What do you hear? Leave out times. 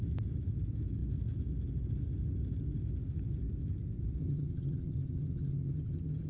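Airliner cabin noise in flight: a steady low rumble of the jet engines and rushing air, heard inside the cabin.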